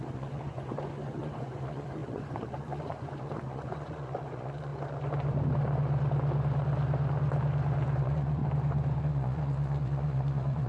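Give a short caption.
Ford Expedition driving on a gravel road: a steady low engine and drivetrain hum with tyre noise on the gravel.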